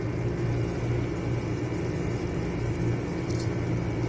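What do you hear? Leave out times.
Steady hum of an electric fan running in a kitchen, even and unchanging, with a couple of faint ticks.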